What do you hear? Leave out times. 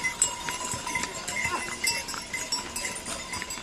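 Saddled mules and ponies on a stone-paved trail, their neck bells ringing and hooves clopping, among the chatter of a crowd of walkers.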